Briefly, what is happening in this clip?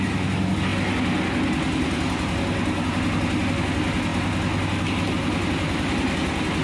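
An engine running steadily at constant speed, a loud continuous drone that does not change.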